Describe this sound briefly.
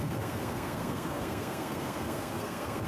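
Steady rain with rolling thunder.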